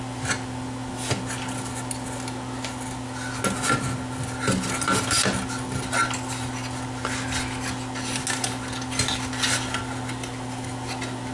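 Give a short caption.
Metal parts of a 1948 Marconi 238 tube radio's chassis being handled by hand.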